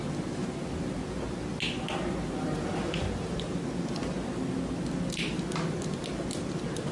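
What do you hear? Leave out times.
3D-printed resin model parts clicking as ball joints are pushed and wiggled into their sockets.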